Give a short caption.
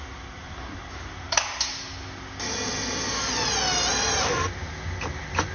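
Workshop sounds of cabinet and drawer-slide fitting: several sharp knocks and clicks over a steady low hum.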